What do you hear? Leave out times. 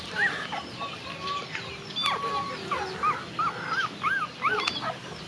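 Many short, arching chirps and squeaks, with a few longer, lower calls in between, over a steady background hum of animal and yard noise.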